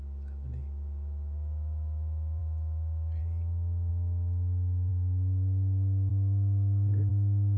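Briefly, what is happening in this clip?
Sine test tone played through a Bose SoundLink Micro Bluetooth speaker, stepping slowly upward in pitch from about 70 Hz to about 200 Hz with faint overtones: a low-frequency sweep of the speaker's bass response.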